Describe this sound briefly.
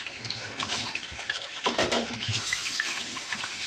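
Raw chicken pieces sizzling and spitting in hot oil and cumin seeds in an aluminium karahi.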